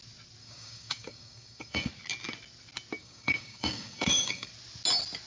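Hammer striking a steel punch set against a wheel-bearing race in a disc-brake hub, driving out a race that got stuck: about ten sharp metallic taps with a ringing note, irregularly spaced, starting about one and a half seconds in, the hardest blows near the middle of the run.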